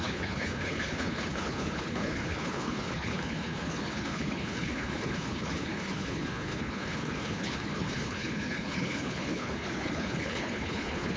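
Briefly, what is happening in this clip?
Long freight train of open gondola wagons rolling past, its steel wheels clattering over the rails.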